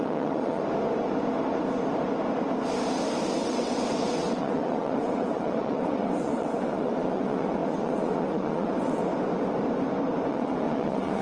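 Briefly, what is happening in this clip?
Subway train running at speed through a tunnel, heard from inside the car: a steady, loud rumble of wheels and motors.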